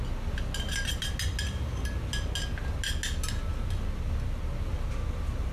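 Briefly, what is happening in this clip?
A metal spoon clinking against a small stainless-steel saucepan of sauce.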